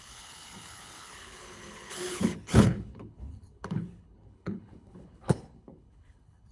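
Cordless drill driving a 4×30 wood screw through pine: the motor runs steadily for about two seconds, its pitch sagging slightly as the screw goes in, then a short loud burst about two seconds in as it stops. A few separate knocks follow as the drill is put down and the wooden pieces are handled.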